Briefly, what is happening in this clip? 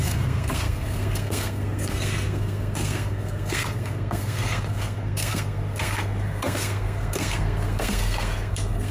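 A hand trowel stirring and scraping a gritty potting mix of perlite, pumice and composted leaves in a plastic tub. It makes a continuous crunchy rustle with many small clicks and a few louder knocks, over a steady low hum.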